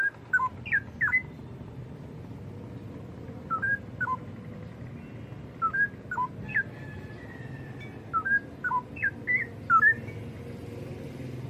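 Straw-headed bulbul (cucak rawa) singing: four phrases of short, sliding whistled notes, each about a second long and a couple of seconds apart, over a steady low background hum.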